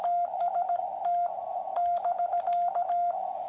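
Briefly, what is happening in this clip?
Morse code received on the 80 m QCX transceiver: a single tone near 700 Hz keyed in dots and dashes over the hiss of the narrow CW filter, with scattered static crackles. The distant station is sending "RR" and that he missed the last word.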